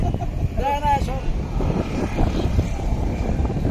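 Steady low outdoor rumble, with a short burst of a man's voice, like a laugh, about a second in.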